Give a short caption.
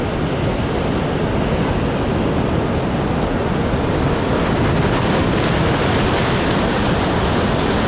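Sea surf breaking and washing over a rocky shore.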